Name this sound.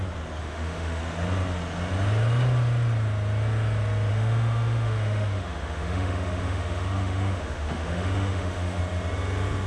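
car engine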